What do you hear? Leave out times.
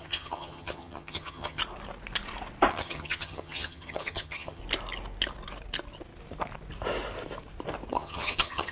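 Close-miked sounds of beef bone marrow being eaten: irregular wet chewing and biting, with a few louder clicks and smacks scattered through.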